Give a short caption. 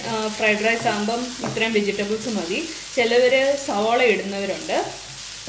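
Diced carrot, beans and green chilli sizzling in oil in a nonstick frying pan, stirred with a wooden spatula in repeated scraping strokes with short pauses between them.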